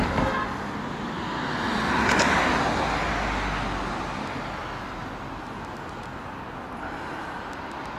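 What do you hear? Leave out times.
City road traffic.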